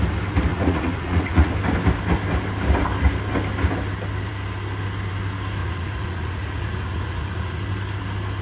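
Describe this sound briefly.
Hotpoint NSWR843C washing machine in its final rinse: the drum tumbles the wet load, water sloshing and splashing, over a steady low hum.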